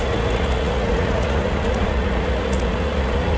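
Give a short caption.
Sherp amphibious off-road vehicle's diesel engine running steadily under load as it crawls over a dirt mound, a deep rumble with a steady whine, and scattered light clicks.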